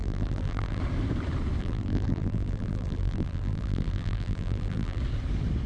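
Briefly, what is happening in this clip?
Steady wind rumble on an action camera's microphone while mountain biking on dirt singletrack, with scattered clicks and rattles from the bike over the rough trail.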